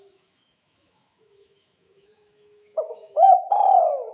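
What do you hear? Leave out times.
Spotted dove cooing.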